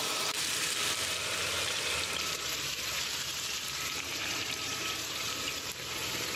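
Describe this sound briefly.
Potato strips frying in hot oil in frying pans, a steady sizzle.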